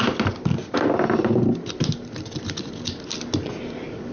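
Small plastic wire connectors being pulled off a circuit board and the plastic housing being handled: a quick run of sharp clicks and taps that dies away about three and a half seconds in.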